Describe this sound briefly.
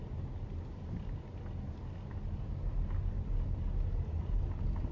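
Car driving along an unpaved road, heard from inside the cabin: a steady low rumble of tyres and engine.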